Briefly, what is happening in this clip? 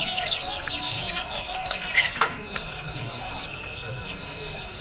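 Bird chirping.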